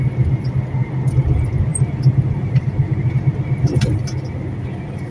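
Truck's engine and road noise: a steady low rumble with a faint steady high whine and a few light clicks and rattles.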